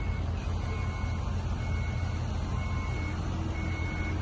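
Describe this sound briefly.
Loaded 25-tonne dump truck reversing, its backup alarm sounding a steady run of short, high repeating beeps over the low, steady rumble of its diesel engine.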